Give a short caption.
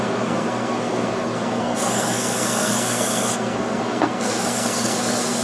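Aerosol carburetor cleaner sprayed through a straw onto a small-engine carburetor in several separate bursts of hiss.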